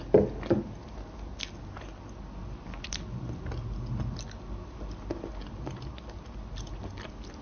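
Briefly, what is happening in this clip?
Close-miked biting and chewing of a cream-filled choux eclair: soft wet mouth sounds and scattered small clicks, a few louder than the rest.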